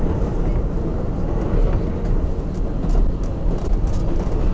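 R188 subway car in motion, heard from inside the car: a steady, loud rumble of wheels on rail and running gear, with faint scattered clicks.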